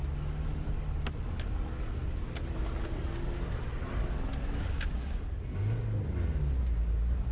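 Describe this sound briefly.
Off-road 4x4's engine heard from inside the cabin, a steady low rumble that revs up and down as it drives a muddy track, with a few sharp knocks along the way.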